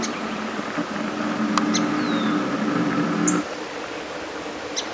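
Small birds giving scattered, brief high chirps, about five calls, one a short falling note. Beneath them is a faint steady hum that cuts off abruptly about two-thirds of the way through.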